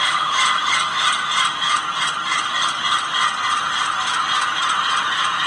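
HO scale GE Dash 9-44CW model locomotive running slowly along the track: a steady mechanical whir from its motor and gears with a regular ticking of about three clicks a second.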